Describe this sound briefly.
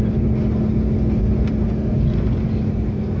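Airliner cabin noise while taxiing after landing: the steady drone of the engines over the rumble of the wheels and airframe.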